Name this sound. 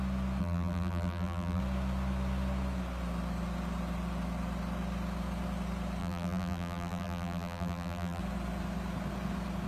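truck engine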